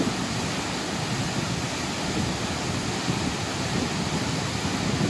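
Steady rushing of a 72-metre waterfall, the Chute de la Druise, plunging into its pool.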